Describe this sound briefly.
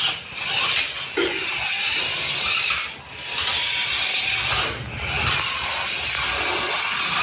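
Remote-control toy car driving, its small electric drive motor whining and rising and falling in pitch as it speeds up and slows.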